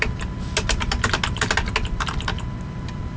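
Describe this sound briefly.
Typing on a computer keyboard: quick, irregular runs of key clicks.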